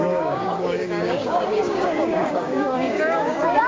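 Several people talking at once, their voices overlapping into steady chatter with no single clear speaker.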